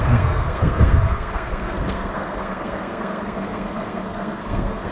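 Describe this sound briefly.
Wind rumbling on the microphone over the steady running noise of a moving vehicle.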